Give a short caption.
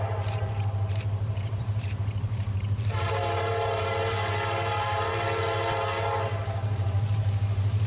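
Diesel freight locomotive blowing its chime air horn in the grade-crossing pattern: long, long, short, long. The engine runs steadily under the horn as the train approaches and passes.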